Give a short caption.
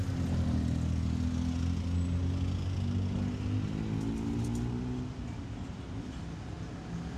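Road traffic.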